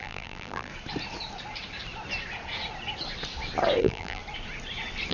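Leopard cub calling: a short mew falling in pitch about four seconds in, with fainter brief calls earlier.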